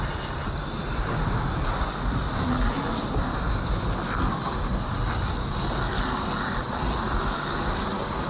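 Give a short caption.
Steady, loud rushing noise from two fire hose streams flowing onto a burning propane (LPG) tank, the gas fire and the water jets running together.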